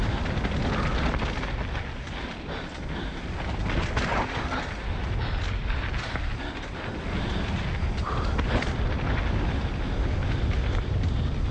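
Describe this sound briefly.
Enduro motorcycle engine running hard and changing with the throttle, mixed with heavy wind noise on a helmet-mounted camera, and an occasional sharp knock from the bike over rocks.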